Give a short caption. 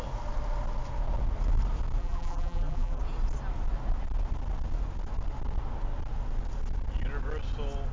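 Steady, loud low rumble of road and wind noise heard from inside a car's cabin cruising at highway speed.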